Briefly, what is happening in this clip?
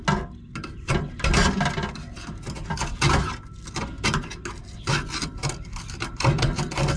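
Screwdriver scraping and picking at silicone sealant and rust on a gas furnace heat exchanger's burner openings, in irregular scrapes and clicks. The silicone is being cleared off a small hole in the heat exchanger that it was covering up.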